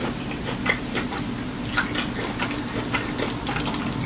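Eating sounds: a fried lemon pepper chicken wing being pulled apart by hand, with quiet chewing, heard as faint, scattered small clicks and ticks.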